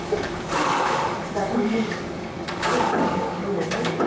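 Short, indistinct vocal sounds in a small room, a few separate utterances about a second in, around two seconds and near three seconds.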